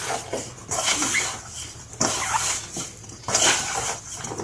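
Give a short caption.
A hand mixing oyster mushrooms coated in cornstarch, seasoning and raw egg in a stainless steel bowl: irregular wet squishing and rustling, with a few short squeaks.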